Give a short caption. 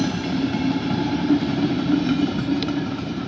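Covered freight wagons of a mixed freight train rolling past: a steady rumble of steel wheels on the rails.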